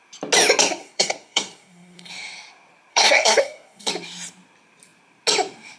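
A woman coughing repeatedly in three short fits of a few coughs each, with quieter throaty breaths between them.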